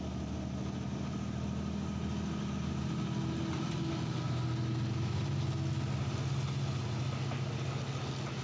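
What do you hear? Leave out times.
GEK-class diesel-electric locomotive hauling a passenger train past at close range.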